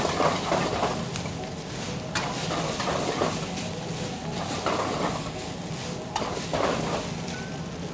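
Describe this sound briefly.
Vegetable fried rice sizzling in a hot wok while a metal ladle stirs and turns it, scraping across the pan, with a few sharp knocks of the ladle against the wok.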